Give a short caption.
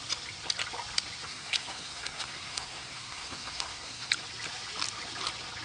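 Eating sounds close to the microphone.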